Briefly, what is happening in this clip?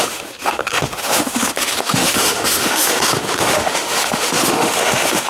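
Hands opening a taped cardboard box: cardboard and packing tape scraping, rustling and clicking.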